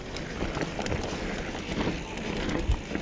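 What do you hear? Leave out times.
Trek Remedy 7 full-suspension mountain bike ridden along a dirt trail: steady tyre and rolling noise with many small rattles and clicks from the bike over rough ground.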